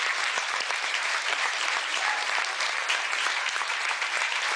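Theatre audience applauding a curtain call: steady, dense clapping from many hands.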